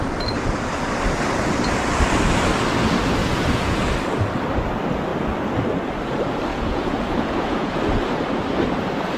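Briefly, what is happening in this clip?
Whitewater rapids rushing around an open canoe running down the river.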